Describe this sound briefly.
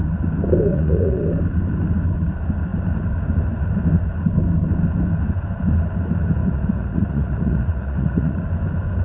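Diesel locomotives of a Portland and Western freight train running toward the listener, a steady low engine rumble that grows slightly louder as the train draws near.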